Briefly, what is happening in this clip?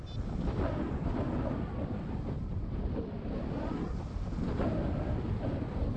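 Heavy wind rushing over the microphone of a paraglider in flight, with a hum in it that slowly rises and falls.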